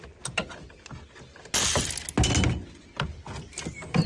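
Hand tools and car parts being handled while the Renault Zoe's 12V battery is taken out: scattered clicks and knocks, a brief scrape about two seconds in, then a heavy knock.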